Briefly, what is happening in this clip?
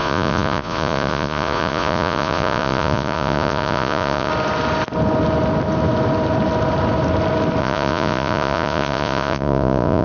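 Sur-Ron electric dirt bike pulling away from a stop.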